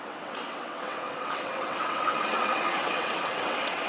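Street traffic: a motor vehicle engine running close by on a busy city street, with a steady hum that grows slightly louder through the middle.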